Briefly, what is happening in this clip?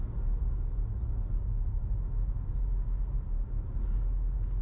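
Steady low rumble of a car driving at road speed, engine and tyre noise heard from inside the cabin.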